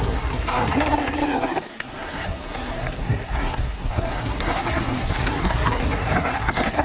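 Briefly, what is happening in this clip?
Wind buffeting the camera microphone of a mountain bike riding downhill on a dirt forest trail, with the rumble of the tyres and the bike rattling over roots and bumps.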